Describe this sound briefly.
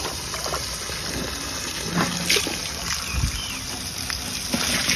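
Water from a garden hose running steadily and splashing as an elephant drinks from the stream with its trunk.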